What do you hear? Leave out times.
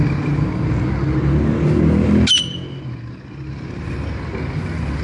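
Caged grey francolin giving five sharp, shrill calls that drop in pitch.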